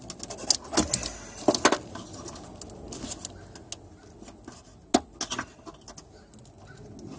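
Short sharp clicks and knocks of plastic and metal as a screwdriver pries and hands pull the wiring harness and its clips loose at a 2005 Toyota Camry's wiper motor. A cluster comes about a half to one and a half seconds in and another about five seconds in.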